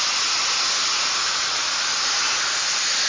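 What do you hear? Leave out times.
Electric angle grinder's abrasive disc biting into rusty steel, a loud continuous grinding with a faint whine, throwing sparks.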